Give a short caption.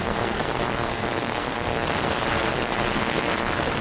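Steady, loud static hiss of a blank stretch of videotape playing back.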